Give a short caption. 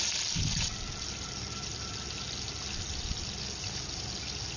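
Bitter gourd seeds sizzling in hot mustard oil in a steel kadhai, stirred with a wooden spatula.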